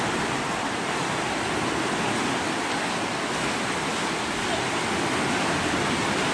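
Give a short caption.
Water gushing through a concrete sluice and churning white in the channel below: a steady, even rush of turbulent water.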